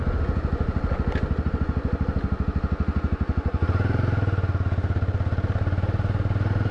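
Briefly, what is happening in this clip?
Motorcycle engine running while riding, its pitch shifting up and down several times as the throttle changes.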